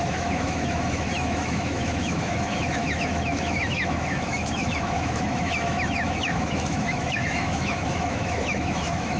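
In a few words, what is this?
chicken flock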